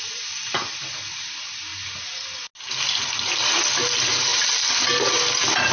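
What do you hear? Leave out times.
Sliced onions sizzling in hot oil in an aluminium pot, stirred with a wooden spatula.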